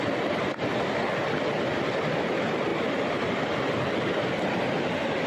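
Steady loud rush of a river flowing among boulders, the water churning around a hand reaching into the shallows.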